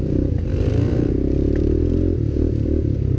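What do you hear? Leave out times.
Honda ATC three-wheeler's engine running under throttle while ridden over a rough trail, heard from on board. Its note rises and falls with the throttle, with a rising rev late on, and constant clatter and knocks from the machine jolting over bumps.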